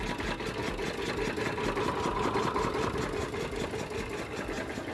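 Sugarcane juice crusher machine running steadily, its motor making an even, rapid rhythmic chugging as cane is pressed.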